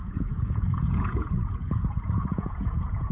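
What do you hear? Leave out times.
Muffled underwater sound of a swimming pool picked up by a submerged camera: a dense low rumble of moving water with gurgling and scattered small clicks as a swimmer moves past.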